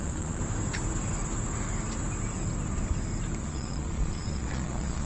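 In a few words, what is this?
insects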